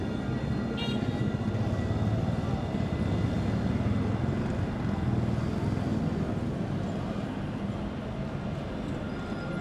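Alstom Citadis electric tram passing at close range: a steady low rumble and hum from its motors and wheels on the rails, easing slightly near the end, with voices of people in the street mixed in.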